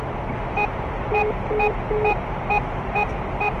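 Speed-camera warner in the car sounding a run of about seven short beeps, roughly two a second, over steady road noise inside the car's cabin: a speeding alert, the car doing 100 in an 80 zone inside an average-speed check section.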